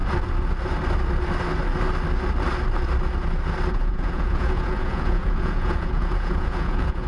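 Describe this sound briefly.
Steady noise of a vehicle on the move, with a faint hum running under it.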